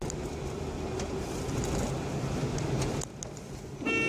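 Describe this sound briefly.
Steady road and engine noise inside a moving car.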